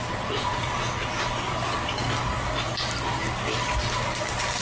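Close-up eating sounds: chewing with scattered sharp mouth clicks, the loudest about three seconds in, and a soft low thump about a second later as a bread roll is handled. A faint steady hum runs underneath.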